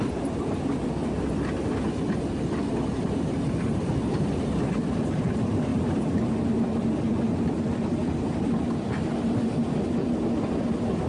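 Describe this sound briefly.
Narrow-gauge steam locomotive 99 731 under way.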